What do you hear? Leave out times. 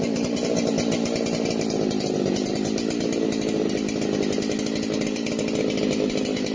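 Chainsaw engine running steadily at an even speed, with a few brief dips.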